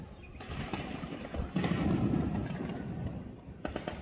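Gunfire: sharp shots cracking out over a low rumble, one or two about one and a half seconds in and a quick cluster near the end.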